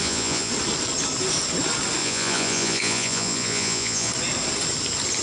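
Outdoor ambience with a steady high-pitched insect drone throughout, and a single sharp click about halfway through.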